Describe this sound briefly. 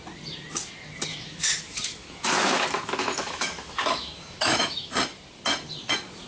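Farrier's hammer striking horseshoe nails into a horse's hoof, sharp metallic taps.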